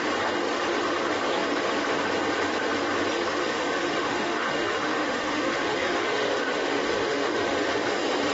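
Bosch Logixx front-loading washing machine in its final rinse, the drum tumbling a small load through rinse water: steady sloshing and swishing of water with a faint even hum underneath.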